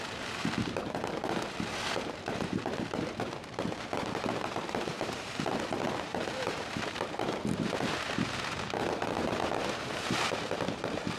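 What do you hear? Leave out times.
Aerial fireworks display.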